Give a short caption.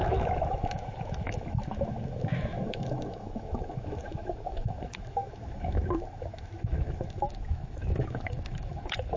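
Underwater sound heard through a GoPro's housing: muffled gurgling and sloshing of water that swells several times, with many scattered sharp clicks.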